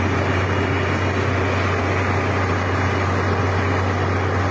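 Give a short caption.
Rotary snow blower cutting through deep snow on a mountain road: a loud, unchanging engine drone with a steady low hum over a dense rushing noise.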